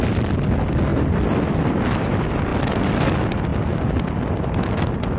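Wind blowing across a phone's microphone, a loud, steady low rumble.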